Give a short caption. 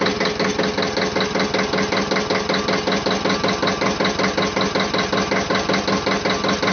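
Dutra UE-28 tractor's diesel engine starting from cold after glow-plug preheating with no other starting aid.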